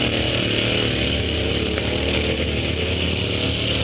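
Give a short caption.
ATV engine running at low speed, loud and steady, its pitch wavering up and down as the throttle is worked.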